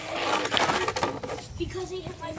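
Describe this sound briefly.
A child's voice talking in stretches, words not made out.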